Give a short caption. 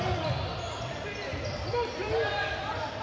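Basketball bouncing on a gym court during a game, with indistinct voices of players and spectators echoing in the hall. A few short high squeaks come in now and then.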